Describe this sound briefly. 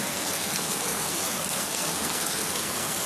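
Steady rain sound: an even, continuous hiss with faint scattered drop ticks.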